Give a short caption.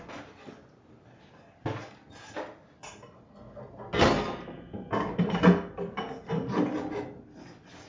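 Manual screen-printing press and its aluminium screen frame being handled, giving a string of knocks, clicks and scraping rubs.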